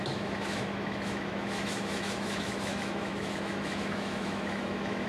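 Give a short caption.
Scouring pad scrubbing back and forth over the plastic front of a microwave oven in repeated rubbing strokes.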